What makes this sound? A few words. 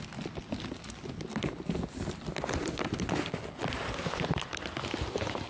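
footsteps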